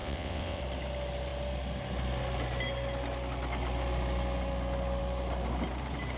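Takeuchi TL120 compact track loader's diesel engine running steadily as the machine drives with a loaded bucket, a deep even hum with a steady whine over it that fades near the end.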